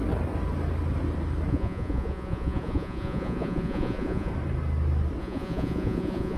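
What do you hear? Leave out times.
Royal Enfield Interceptor 650's 648 cc parallel-twin engine running while the bike is ridden, with wind and road noise.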